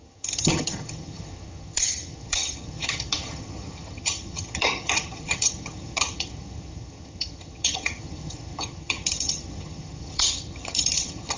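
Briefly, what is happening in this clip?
Irregular sharp metallic clicks of a torque wrench's ratchet worked in short strokes, tightening a Harley-Davidson Twin Cam 88's front engine mounting bolt to 38 ft-lb while a ring spanner holds the other end.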